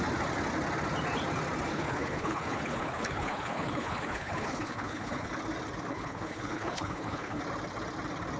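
A vehicle engine running steadily, easing off slightly in loudness.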